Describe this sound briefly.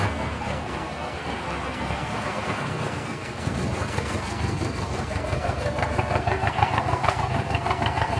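Diesel engine of a small flatbed truck running as the truck pulls up at low speed, growing louder.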